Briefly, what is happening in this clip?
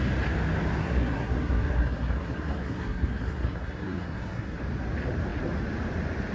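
Wind rumbling on a handheld phone's microphone, a steady, uneven low noise with no distinct events.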